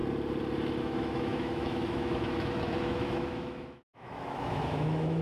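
Alfa Romeo 4C Spider's engine running at steady revs as the car drives away; the sound cuts off abruptly about four seconds in. Then a Ferrari Testarossa's flat-twelve engine comes in, approaching with a steady tone that rises slightly.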